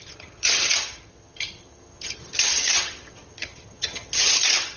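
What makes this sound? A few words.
impact driver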